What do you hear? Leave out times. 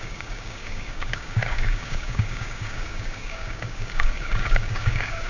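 Trek Fuel EX 8 full-suspension mountain bike descending rough dirt singletrack: tyres rumbling over the ground.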